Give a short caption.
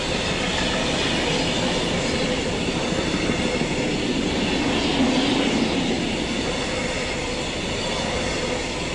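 Freight train passing.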